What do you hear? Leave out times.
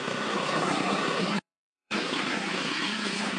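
Steady low hum of a vehicle engine with outdoor background noise.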